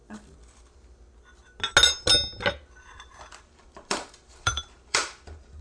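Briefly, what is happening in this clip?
A metal spoon clinking against a ceramic bowl as food is spooned out. There are about six sharp, ringing clinks.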